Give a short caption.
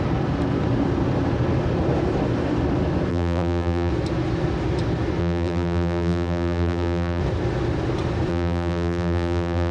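A commuter train running, heard inside the passenger carriage: a loud, steady rumble with a constant drone.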